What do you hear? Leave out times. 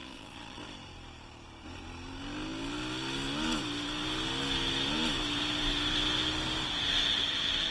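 Kawasaki KLX125's single-cylinder four-stroke engine out on the road, its pitch climbing and dropping again and again as the rider accelerates, shifts and rolls off the throttle.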